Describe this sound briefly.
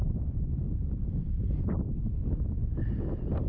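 Wind buffeting the camera microphone: a continuous low rumble that rises and falls with the gusts.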